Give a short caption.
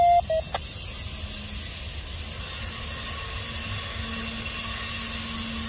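Union Pacific double-stack intermodal train's well cars rolling past: a steady rumble of steel wheels on rail with a high hiss and squeal.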